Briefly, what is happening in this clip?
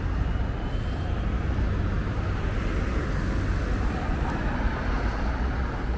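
Steady city road traffic: a continuous low rumble of cars and buses going by.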